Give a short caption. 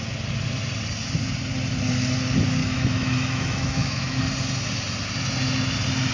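Two tractors and a trailed forage harvester picking up and chopping grass silage, with a steady engine drone under a whirring rush from the harvester. It grows gradually louder as the machines come closer.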